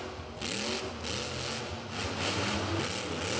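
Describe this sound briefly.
Over Bored monster truck's engine revving hard and dropping back, over and over.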